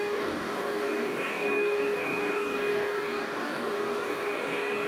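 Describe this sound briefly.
Workhorse upright vacuum running steadily as it is pushed back and forth over low-level commercial loop carpet, pulling fine dry soil out of it. A steady motor hum with a higher whine that comes and goes.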